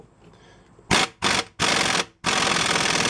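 Pneumatic impact wrench hammering, running down a strut-to-knuckle bolt: three short bursts, then a longer run of about a second and a half that cuts off near the end.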